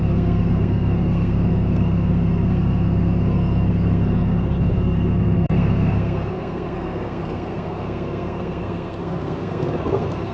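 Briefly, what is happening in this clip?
Off-road 4x4 engine running steadily close by, a low even hum.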